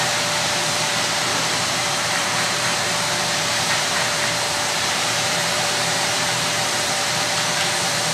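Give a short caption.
Spray-tan airbrush machine's turbine blower running steadily, pushing air down the hose to the handheld spray gun: a constant rush of air with a steady whine.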